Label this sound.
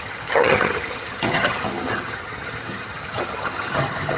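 frying oil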